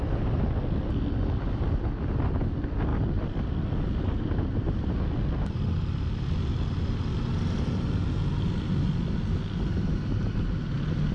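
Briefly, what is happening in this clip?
Motorcycle on the move, heard from the rider's own bike: the engine runs steadily under a heavy rush of wind on the microphone.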